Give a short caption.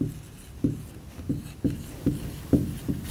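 Marker pen writing on a whiteboard: a run of short, irregular taps and strokes as figures and letters are written out.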